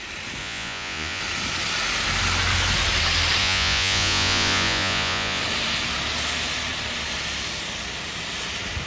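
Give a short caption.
Alexander Dennis Enviro400H City hybrid double-decker bus driving past on a wet road.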